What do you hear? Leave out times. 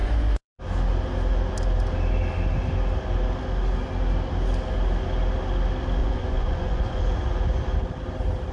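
A passenger train running into the platform.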